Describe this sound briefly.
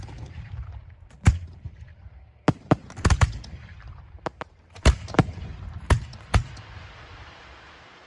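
Professional firework display shells firing from ground mortar racks: an irregular rapid series of sharp booms.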